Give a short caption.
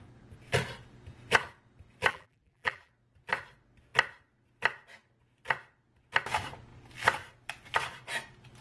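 Kitchen knife cutting onion and green onion on a wooden cutting board, each stroke ending in a sharp knock of the blade on the board.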